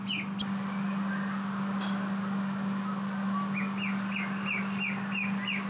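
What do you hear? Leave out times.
Duckling peeping.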